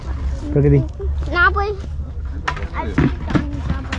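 A child's high voice saying a couple of short words, then a few short sharp clicks in the second half, over a steady low rumble.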